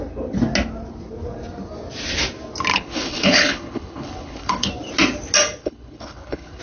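Dishes and cutlery clinking and knocking: a scattered series of sharp clinks at uneven intervals, the loudest about five and a half seconds in.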